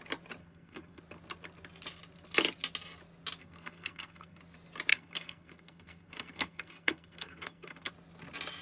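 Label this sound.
clicking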